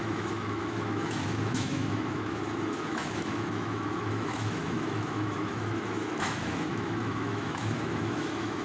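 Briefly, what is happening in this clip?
ЛЕСОРУБ mechanical firewood splitter running steadily as blocks of wood are fed through it, with a handful of short sharp knocks and cracks of wood being split and tossed.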